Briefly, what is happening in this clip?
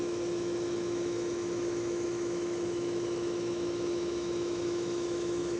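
SuperMax 19-38 combo drum/brush sander running with its wire brush head, a steady hum with a held tone, as a cedar board rides through on the conveyor.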